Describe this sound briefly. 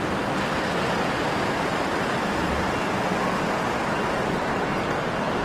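Steady city road traffic noise, with cars and a van passing at a street crossing.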